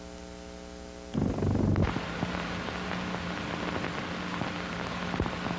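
Playback noise from an old analog recording: a steady electrical hum, then a burst of crackling about a second in. After that comes a steady hiss with a low hum and scattered clicks and pops.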